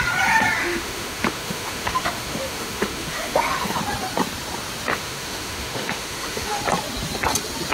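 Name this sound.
rooster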